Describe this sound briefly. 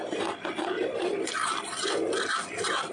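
Freezer frost crunching: a dense run of crackles and crunches coming in uneven pulses.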